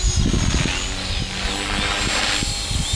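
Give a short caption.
Align T-Rex 450 Pro electric RC helicopter whining overhead as it is flown, its pitch dipping briefly a few times as the load changes. Gusts of wind rumble on the microphone.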